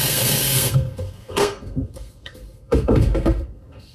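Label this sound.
kitchen sounds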